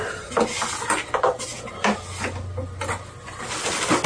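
A few faint, light clicks and scrapes of a thin wire being poked about inside a hollow foam RC plane fuselage to hook servo leads.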